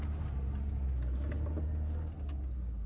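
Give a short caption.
Tofaş Şahin's four-cylinder engine running through an aftermarket exhaust as the car is driven.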